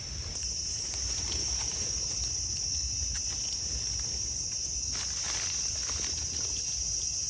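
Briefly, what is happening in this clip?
Steady high-pitched drone of forest insects, with soft rustles of leaf litter from footsteps and hands moving through it now and then.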